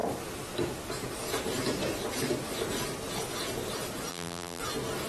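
Edge Pro Apex sharpening stone drawn lightly along a knife edge in faint, repeated scraping strokes, roughly two a second. The stone is grinding a narrow micro-bevel on the edge.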